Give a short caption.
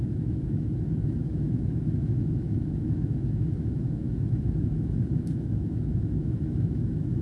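Steady low rumble of a Boeing airliner's jet engines and rushing airflow, heard inside the passenger cabin during the climb after takeoff.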